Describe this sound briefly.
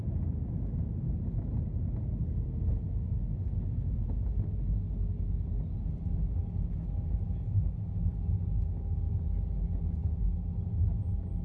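Airbus A319 landing rollout heard inside the cabin.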